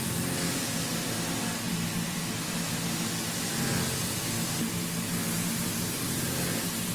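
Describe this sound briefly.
CNC milling machine with a ball-nose cutter semi-finishing a steel block.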